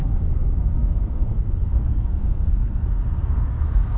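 Steady low rumble of a car's engine and tyres heard from inside the cabin while driving.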